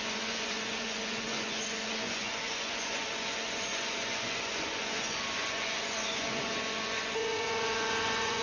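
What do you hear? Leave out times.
Hydraulic cardboard baling machinery running: a steady mechanical whine of several held tones over a rushing background.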